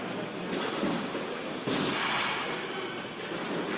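Inline roller hockey in play: steady rink noise from skating and play, with one loud sharp crack about two seconds in and a smaller knock near the end.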